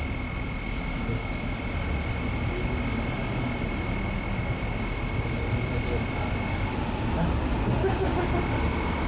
neoscenes: guys late at night
NY, USA, 8 August 2008